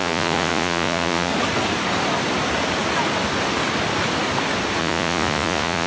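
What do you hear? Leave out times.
Heavy current of muddy floodwater rushing through a flash-flood breach in a road, churning around bamboo stakes and sandbags. A steady, even rush of water.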